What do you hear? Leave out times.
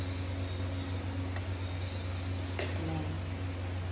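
Steady low hum.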